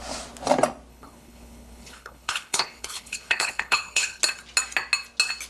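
Metal spoon scraping and clinking against a small stainless steel bowl while scooping out thick soybean paste, a fast run of about five ringing clinks a second that starts about two seconds in.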